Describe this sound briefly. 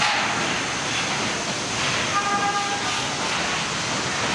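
Steady, loud rumble of a Nova Bus RTS-06 transit bus standing at the curb, blended with street traffic.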